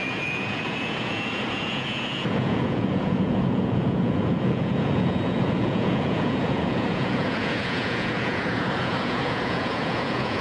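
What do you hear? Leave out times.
Jet airliner engine sound on the soundtrack of a 1980s Nike Air Jordan TV commercial, played back.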